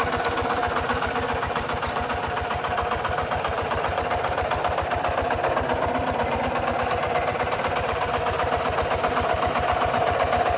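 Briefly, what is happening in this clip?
Kubota walking tractor's single-cylinder diesel engine running steadily with a rapid, even chugging while it pulls a plough through dry, hard soil. The engine is under load throughout.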